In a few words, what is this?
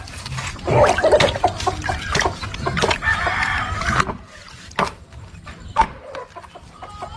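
machete chopping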